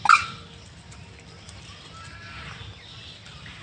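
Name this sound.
animal call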